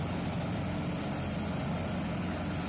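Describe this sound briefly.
Military transport helicopters running on the ground with their rotors turning: a loud, steady rotor and turbine noise with a low hum and a thin high whine.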